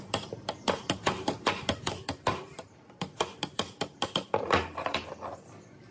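Small hammer tapping rapidly on the steel handle spindle of a hand breast drill's crank, about five light metallic taps a second with a bright ring. There is a short break about two and a half seconds in, then another run with one louder blow near its end, and the tapping stops about a second before the end.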